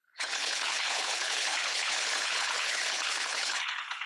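CAISSA G36 electric gel ball blaster firing one full-auto burst of about three and a half seconds, a rapid, fast-cycling rattle that starts about half a second in and stops just before the end.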